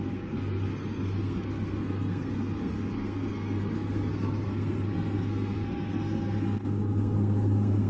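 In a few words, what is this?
turboprop airplane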